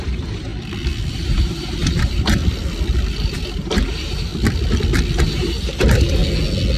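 Cervelo Aspero gravel bike on 47 mm tyres rolling fast over a dirt trail, a steady low rumble broken by several sharp rattles and knocks as it hits bumps, the loudest about six seconds in.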